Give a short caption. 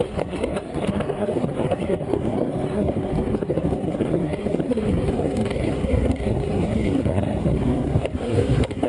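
Thunderhawk wooden roller coaster train running fast along its wooden track, a loud continuous rumble and rattle heard from the front seat with heavy wind rush on the microphone.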